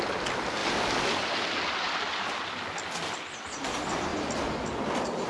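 Shallow sea water sloshing and splashing around a half-submerged camera, with wind on the microphone. The sound dips briefly a little over halfway through.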